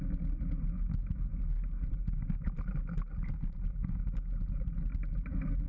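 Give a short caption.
Steady wind rush and rumble on the microphone of a camera riding on a moving mountain bike, with many small rattling clicks from the bike over the dirt trail.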